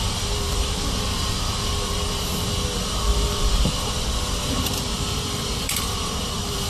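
Steady mechanical hum, with light handling noises as an ABS wheel-speed sensor is worked out of its bore at the wheel hub, and one sharp click about six seconds in.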